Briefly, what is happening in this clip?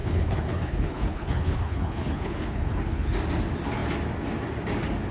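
R46 subway car running along the track, heard from inside the car: a steady, loud rumble of wheels on rails and car body, with no stop or change through the stretch.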